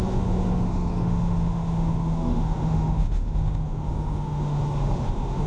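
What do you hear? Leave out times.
Fiat Stilo Abarth's five-cylinder engine running hard on a lap, heard from inside the car over a steady low rumble.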